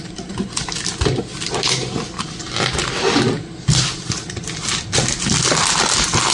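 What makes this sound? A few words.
crinkling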